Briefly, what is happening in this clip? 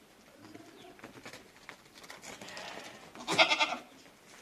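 Goats bleating: three short bleats.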